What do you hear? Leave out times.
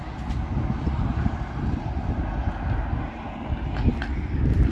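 Low, uneven rumble of an airport bus at the stop.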